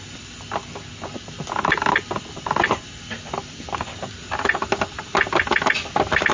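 Plastic hands of a Telly the Teaching Time toy clock being turned by hand, clicking as they ratchet round. The clicks come in irregular bursts and grow busier in the second half as the hands are wound on towards the asked-for time.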